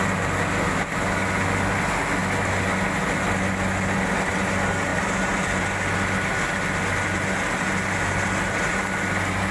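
Rice combine harvester's engine running steadily while it cuts through standing rice: a low hum that swells and dips about once a second, with thin high whines from the machinery over it.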